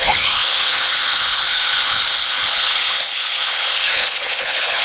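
Power drill running a 19 mm spade bit through a soft plastic roof-rail trim strip, a steady motor whine with the cutting noise, the pitch dipping briefly about four seconds in.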